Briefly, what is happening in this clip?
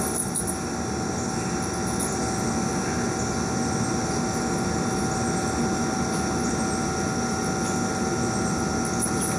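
Steady mechanical hum over a noisy background, with a few faint steady whining tones, like a machine running continuously; a couple of brief faint clicks stand out.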